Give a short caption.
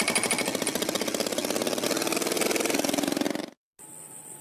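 Engine sound of a homemade mini toy tractor running steadily.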